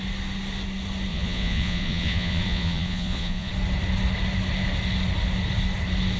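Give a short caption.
A boat's engine running steadily at cruising speed, a constant drone, over wind noise and water rushing past the hull.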